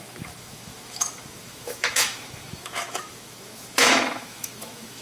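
Small metal clicks and clinks as the fuel injector hold-down plate is worked off the cylinder head of a single-cylinder diesel engine. About four seconds in comes a sharp metallic clank with a short ring, the loudest sound, as loose metal parts are set down.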